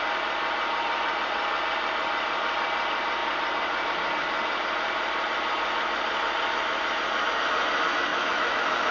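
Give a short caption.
Sound decoder in an H0 model V60 diesel shunting locomotive playing its diesel engine sound through the model's small speaker, a steady idle-like running.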